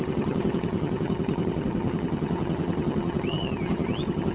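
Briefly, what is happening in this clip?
Inboard engine of a wooden motor ferry boat running steadily under way, a loud, fast, even chugging.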